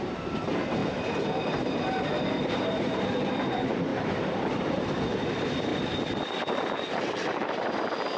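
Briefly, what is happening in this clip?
Passenger train running on the rails, heard through an open carriage window: the steady rumble and clatter of the wheels, with long thin wheel squeals at times, typical of the tight curves of a mountain line.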